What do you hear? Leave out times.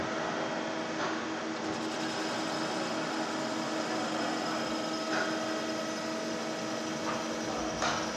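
Valve seat machining machine running steadily as its cutter machines the valve seats in a Skoda locomotive engine's cylinder head.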